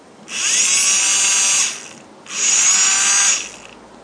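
Small DC motor and plastic gearbox of a toy remote-control excavator's wheel drive, run in bursts of about a second: each burst begins with a rising whine as the motor spins up, then holds steady. Two bursts, with a third starting at the very end; the motor runs again now that its broken wire has been soldered back on.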